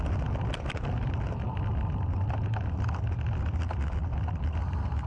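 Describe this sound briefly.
Wind buffeting the microphone of a camera mounted on a moving road bicycle, a steady heavy rumble, with road noise and many small clicks and rattles from the bike going over the road surface.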